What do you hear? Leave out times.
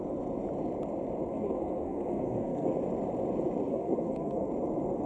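Wheels of a Landyachtz cruiser longboard rolling steadily over rough asphalt, a continuous rumble, while a husky tows the rider.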